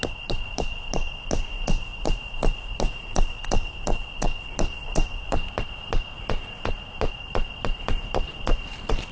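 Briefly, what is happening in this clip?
A steady, high-pitched insect trill, typical of crickets at night, runs throughout.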